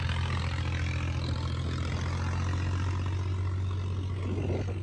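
Passenger boat's engine running steadily, a deep, even hum.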